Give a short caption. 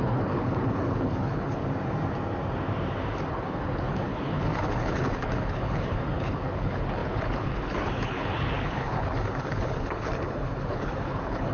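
Car driving on city streets, heard from inside the cabin.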